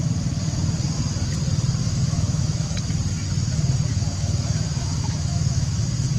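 Steady outdoor background noise: a constant low rumble under a constant high-pitched drone.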